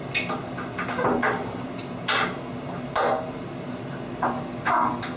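Allen key tightening the screw on a stainless steel sliding-door roller wheel: about seven sharp metallic clicks and taps, each ringing briefly, the loudest a little past halfway.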